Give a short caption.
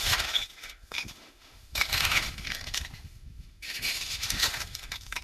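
Shovel blade scraping over stony ground and scooping up broken flat stone.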